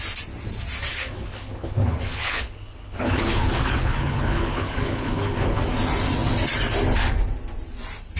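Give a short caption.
Passenger lift with glass flap doors.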